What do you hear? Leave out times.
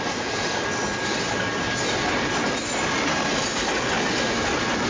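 Union Pacific SD70ACe diesel locomotive sounding its air horn for a grade crossing: a series of blasts.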